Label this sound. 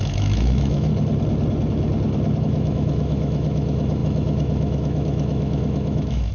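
engine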